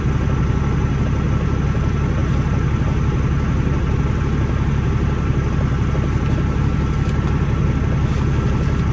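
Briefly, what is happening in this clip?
Semi-truck diesel engine idling steadily, heard from inside the cab: an even low rumble with a thin steady whine above it.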